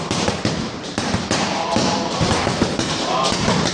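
Boxing gloves smacking into focus mitts in quick combinations: a dozen or more sharp hits, bunched in runs of two to four with short gaps between.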